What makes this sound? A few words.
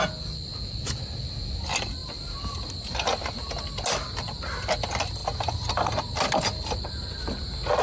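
tiller attachment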